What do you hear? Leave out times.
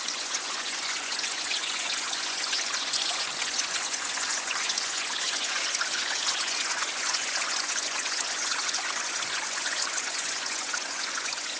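A stream flowing: a steady, even rush of water, mostly high-pitched with little low rumble, flecked with many tiny splashes.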